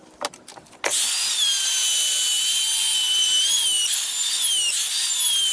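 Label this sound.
power tool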